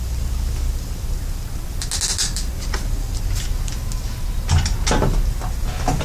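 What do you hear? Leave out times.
Plastic clicks and rattles from a toy RC excavator being handled and turned over.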